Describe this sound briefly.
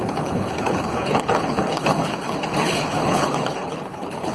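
Interior of a Volvo B9SALF low-floor city bus on the move.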